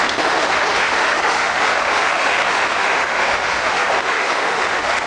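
An audience applauding steadily throughout, a dense patter of many hands clapping.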